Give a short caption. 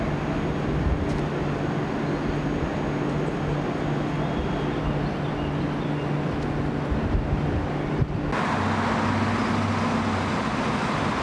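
A stationary passenger train giving a steady hum.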